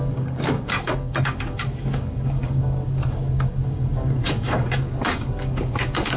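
Irregular sharp clicks and taps of hands and a tool working at a stubborn fastener on a car's front bumper cover, coming thicker in the last couple of seconds, over a steady low hum.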